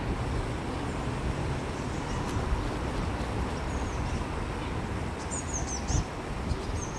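Steady low rumble of a bicycle ride, wind and tyres on the road, with a small bird's short high chirps several times in the second half.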